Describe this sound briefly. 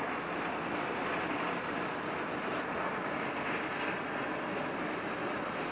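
Two Swiss steam locomotives, a C 5/6 and an A 3/5, working hard up the grade at the head of a train: a steady roar of exhaust and rolling train.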